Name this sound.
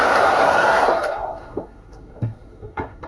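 hair dryer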